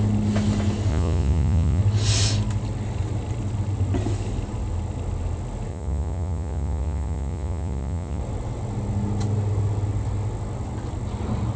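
A steady low hum, with a few brief soft rustles, the clearest about two seconds in.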